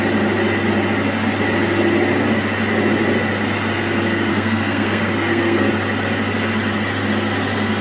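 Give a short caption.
Capstan lathe running with its spindle turning during a turning cut on the rivet blank: a steady machine hum with a faint high tone above it.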